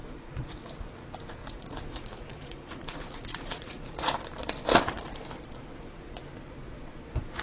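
Foil trading-card pack wrappers crinkling in the hands as the packs are opened, a run of faint scattered crackles with two sharper ones about three and a half and four and a half seconds in.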